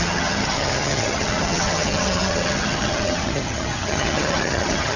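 Kobelko SK200 hydraulic excavator running as it works, a steady diesel engine drone with a fainter higher hydraulic whine, easing briefly about two-thirds of the way through.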